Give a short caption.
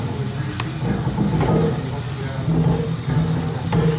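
Kitchen clatter: a handful of sharp knocks and clicks from utensils and dishes being handled, over a steady background hiss and hum.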